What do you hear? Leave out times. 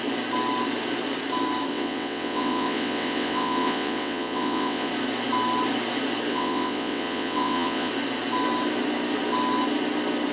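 CHU Canada time-signal station on 3.330 MHz heard through a home-built shortwave receiver.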